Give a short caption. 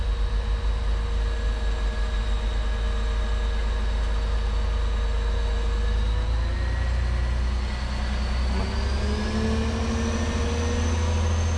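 Heavy diesel truck engine under way, heard from the cab.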